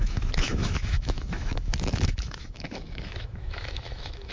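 Small clear plastic bag of mounting screws crinkling and crackling as it is handled, busiest in the first half and thinning out after about two and a half seconds.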